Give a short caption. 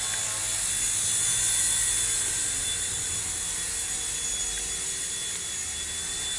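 Walkera Genius CP V2 micro collective-pitch RC helicopter in flight.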